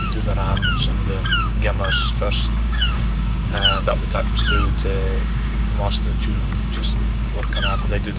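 Small birds calling over and over, short high chirps that each slide downward, several a second, over a man's voice and a steady low rumble.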